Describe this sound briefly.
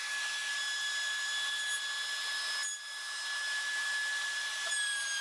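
Table-mounted wood router running, edge-routing a wooden board: a steady high whine that starts suddenly and dips briefly in pitch a few times.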